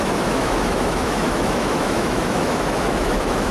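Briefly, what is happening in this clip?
Steady rush of a mountain stream and waterfall pouring over rocks.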